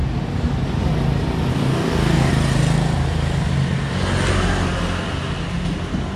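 Street traffic: a motor vehicle's engine running nearby, swelling louder a couple of seconds in and easing off again, as if passing by.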